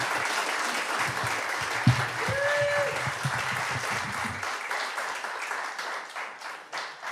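Audience applauding at the end of a talk, with a short pitched call from the crowd partway through and a single thump about one and a half seconds in. The clapping tails off near the end.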